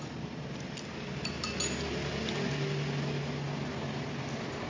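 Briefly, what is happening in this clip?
Metal spoon and fork clinking against a ceramic soup bowl while eating, several sharp clinks.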